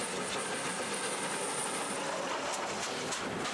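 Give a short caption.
Steam locomotives of the FS Gr. 740 class working a train.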